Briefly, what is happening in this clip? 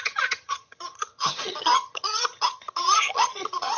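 A baby laughing in a long run of short, high-pitched bursts.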